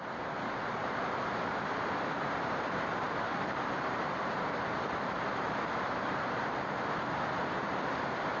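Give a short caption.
Heavy rain falling on the fabric roof and skylight dome of a 30-foot Pacific Yurt, heard from inside: a dense, steady hiss.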